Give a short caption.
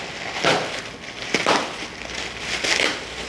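Clear plastic bag crinkling and rustling as it is pulled open by hand, with several sharp, irregular crackles of the plastic.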